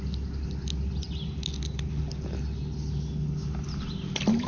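Light clicks of hands handling a lure and line, then a small fish splashing into the water once, about four and a half seconds in. Under it runs a faint steady low hum.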